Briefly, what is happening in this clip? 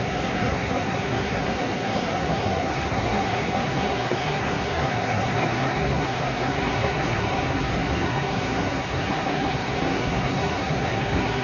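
Steady fan hum.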